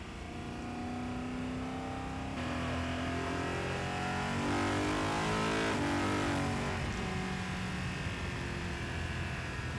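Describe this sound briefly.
BMW E92 M3's S65 V8, catless with test pipes, heard through exhaust and intake-plenum microphones under way. The revs climb and fall again and again.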